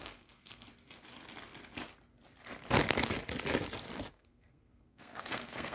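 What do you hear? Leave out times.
Plastic courier mailer bag crinkling as it is handled.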